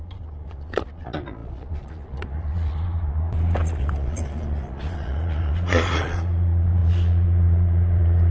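Scattered clicks, clinks and knocks from a camera phone being carried and moved, over a low steady hum that grows louder from about a quarter of the way in.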